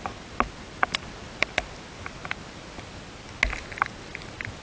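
Scattered raindrops at the start of a thunderstorm, landing on or close to the camera as irregular sharp ticks, about a dozen, the loudest about three and a half seconds in.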